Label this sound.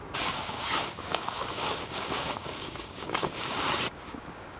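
rustling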